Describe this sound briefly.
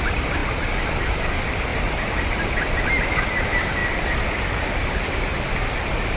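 Steady, loud rushing hiss that does not change.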